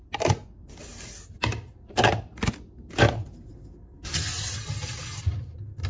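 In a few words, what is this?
water tap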